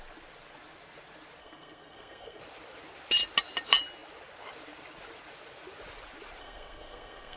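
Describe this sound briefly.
Steady rushing of a flowing stream.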